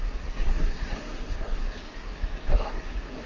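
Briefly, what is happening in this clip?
Wind rumbling on the microphone over the steady rush of a fast, flooded creek, with a few low knocks as the kayaks are worked into the water.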